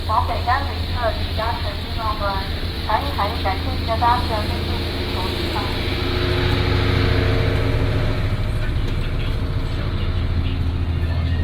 福澳碼頭, Nangan Township - walk into the cabin
In the dock, walk into the cabin